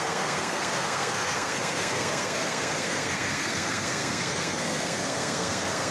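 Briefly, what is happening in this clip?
River water rushing steadily over rock ledges in a series of small cascades.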